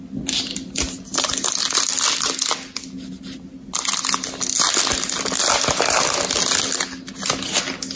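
A plastic Prizm football cello pack wrapper being torn open and crinkled by hand, in two bouts of crackling with a short pause between them.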